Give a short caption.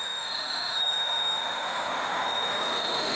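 A chorus of autumn night insects, crickets among them: several high songs overlap, some as rapid pulsed trills and some as steady ringing tones.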